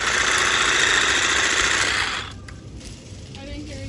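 Ryobi cordless electric hedge trimmer running in a burst of about two seconds as it cuts lavender stems, its reciprocating blades buzzing steadily and then cutting off suddenly.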